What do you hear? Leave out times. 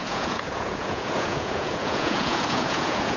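Sea waves breaking and washing against a concrete sea wall, its steps and wooden groynes, with strong wind buffeting the microphone.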